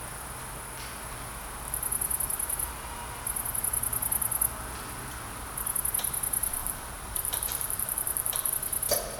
Poznan, underground parking lot - garage door
opening and closing the automatic gate to the garage
Poznań, Poland, August 2012